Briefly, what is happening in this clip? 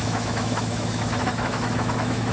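Rotary snow plow train running through deep snow: a steady low mechanical drone from the locomotives and blower.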